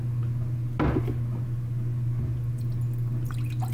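A plastic juice bottle being handled: one sharp knock about a second in, then a few faint ticks near the end, over a steady low hum.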